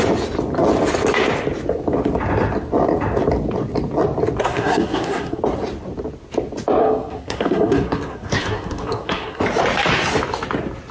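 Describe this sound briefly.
Irregular rustling, creaking and knocking of a fabric door storage bag against the plastic door panel of a side-by-side as it is handled and screwed into place.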